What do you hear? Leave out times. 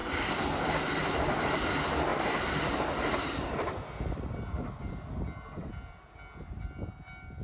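A Japanese level-crossing alarm rings steadily while Kintetsu electric trains pass over the crossing.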